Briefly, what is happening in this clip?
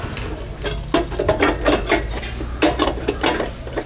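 Irregular metal clicks and knocks as a rice cooker's thermal sensor is seated in its sheet-metal housing base.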